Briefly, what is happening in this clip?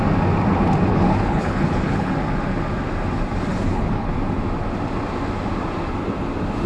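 Car driving, heard from inside the cabin: steady engine and tyre road noise.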